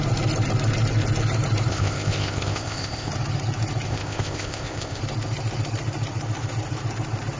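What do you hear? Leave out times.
Industrial aari embroidery machine running steadily as it stitches a looped cord pattern.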